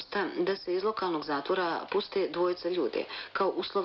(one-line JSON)
{"title": "Radio under sanctions Belgrade, Serbia", "date": "1999-06-25 20:00:00", "description": "archive recording, from a trip to Belgrade in 1999", "latitude": "44.80", "longitude": "20.49", "altitude": "140", "timezone": "Europe/Belgrade"}